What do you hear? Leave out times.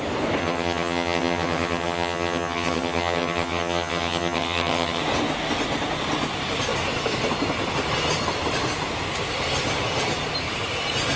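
JR Freight EF210 electric locomotive passing close by.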